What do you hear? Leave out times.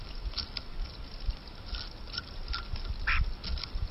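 Mourning doves pecking at hulled sunflower seeds in a wooden platform feeder: many small, irregular taps and clicks.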